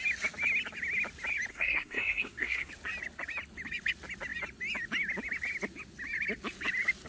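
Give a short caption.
Young Indian Runner ducks in a small flock, peeping continuously.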